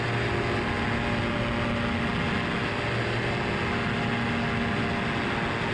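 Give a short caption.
Quicksilver ultralight's engine and propeller running in flight.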